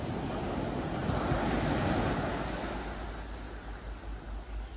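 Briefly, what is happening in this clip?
Ocean surf.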